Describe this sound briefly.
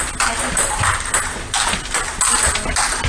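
Table tennis balls being hit in rallies at several tables at once: a steady scatter of short, sharp, irregular clicks of ball on bat and table, with voices talking in the background.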